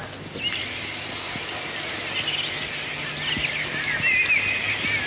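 Birds singing, a string of short chirping calls starting about half a second in, over a low steady hum.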